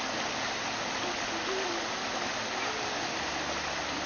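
Shallow rocky stream running over stones and small cascades, a steady even rush of water.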